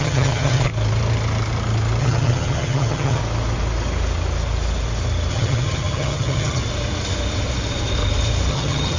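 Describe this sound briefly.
Vintage tractor engines running as the tractors drive one after another through a shallow ford, with water splashing up from their wheels. A steady low engine drone runs under the splashing.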